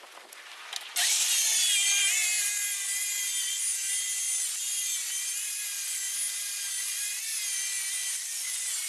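Corded circular saw starting about a second in and cutting through a sheet of phenolic-resin and fiber skateboard ramp surface, a steady motor whine over the cutting noise. It stops just before the end.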